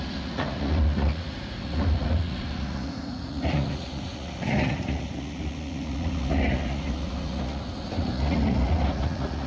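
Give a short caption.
Kobelco SK220 hydraulic excavator's diesel engine running under load while it digs.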